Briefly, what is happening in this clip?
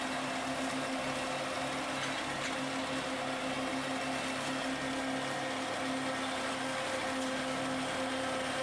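Fishing boat's engine and deck machinery running steadily.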